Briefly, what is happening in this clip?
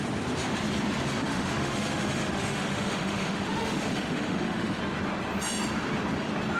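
Long freight train of covered hopper cars rolling past: a steady rumble of steel wheels on the rails, broken by a few sharp, irregular clicks from the wheels.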